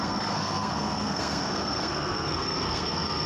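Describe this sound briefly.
Passenger coaches of a departing express train rolling past, the wheels clicking over rail joints, with a thin steady wheel squeal held over a continuous rumble.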